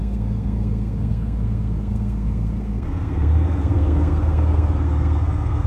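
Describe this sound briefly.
Diesel log truck's engine heard from inside the cab, running steadily at low speed.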